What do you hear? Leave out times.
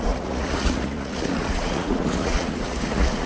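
Wind buffeting the microphone and water splashing beside a boat.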